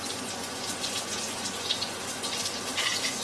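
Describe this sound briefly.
Thickening milk rice pudding simmering in a pot, a steady sizzling hiss with small bubbles popping, and now and then a metal ladle stirring and knocking against the pot.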